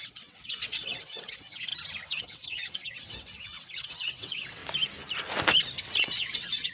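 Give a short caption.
Java sparrows (Java finches) chirping: many short, high chirps overlapping one another, with sharp clicking notes throughout.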